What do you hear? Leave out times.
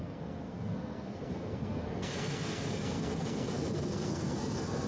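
Class 150 Sprinter diesel multiple unit running past along a station platform, its engine and wheel rumble growing steadily louder as it draws level.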